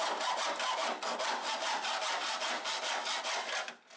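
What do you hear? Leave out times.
Hacksaw cutting through the sheet steel of an HK–HG Holden front mudguard: continuous back-and-forth rasping strokes. It stops briefly a few times.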